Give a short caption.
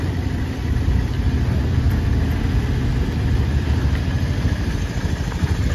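Motor vehicle running steadily, a low rumble with a noisy hiss above it.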